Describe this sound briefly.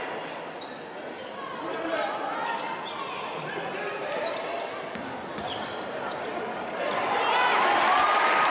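Basketball game in an arena: a ball dribbling on the hardwood court over a murmur of crowd voices.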